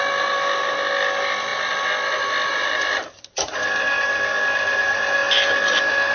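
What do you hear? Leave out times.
Cricut Explore Air 2 cutting machine cutting copy paper on its mat.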